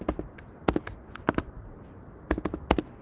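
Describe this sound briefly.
Computer keyboard keys and mouse clicks tapping irregularly, a few at a time with short pauses, as numbers are typed into entry fields.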